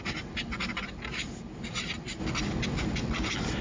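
Marker pen writing on a sheet of paper backed by a wooden board: a quiet, quick run of short scratchy pen strokes as words are written out.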